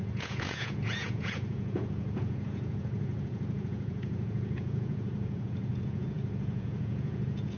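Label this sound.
engine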